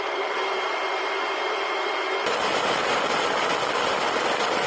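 A 12-volt radiator fan running, a steady whir with a faint high hum. About two and a half seconds in it gives way to a much louder rush of air buffeting the microphone, a fan blast measured at about 20 mph.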